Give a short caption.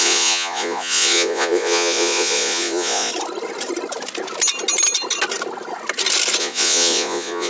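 Steel flat bar clanking and scraping against a steel bending jig as it is worked by hand.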